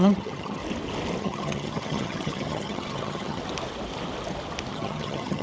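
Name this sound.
kayak on water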